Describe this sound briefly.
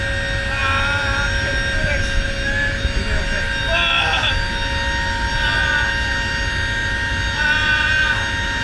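Steady cabin drone of a Lockheed C-130J's four turboprop engines and propellers in flight, heard inside the cargo hold: a constant low rumble with several unchanging tones over it. Short, faint voices come and go over the drone.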